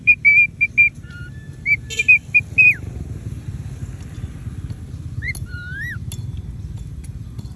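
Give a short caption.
Cockatiel singing.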